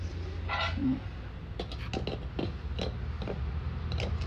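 Several light clicks and taps of a spoon and kitchen containers being handled at a mixing bowl, scattered through the second half, over a low steady hum.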